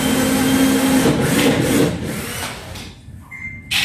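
Cordless drill-driver running for nearly three seconds while driving a screw, its pitch steady at first and then wavering as it slows. A sharp knock follows near the end as the drill is set down on the concrete floor.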